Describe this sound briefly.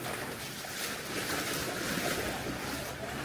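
Small waves washing onto a sandy beach, with wind buffeting the microphone.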